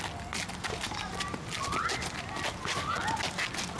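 Sneakers scuffing and knocking on an asphalt court as players move around, a string of short, sharp impacts, with a few brief rising calls from the players.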